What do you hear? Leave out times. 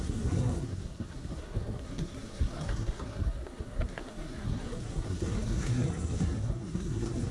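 Wind buffeting the microphone of a mountain bike's action camera at speed, over the rumble of knobby tyres rolling on a dirt trail, with many small knocks and rattles from the bike over rough ground.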